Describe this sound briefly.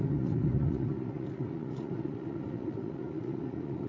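A steady low rumble throughout.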